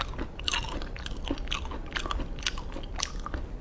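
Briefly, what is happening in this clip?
Close-up crunching and crackling of a large raw marinated prawn's shell being cracked and pulled apart by hand, mixed with biting and chewing. Dense small cracks and clicks run through it.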